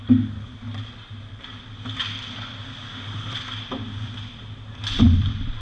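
Ice hockey play close to the microphone: skates on the ice and sharp knocks of sticks and puck, with heavy thumps at the start, just under half a second in and loudest about five seconds in, over a steady rink hum.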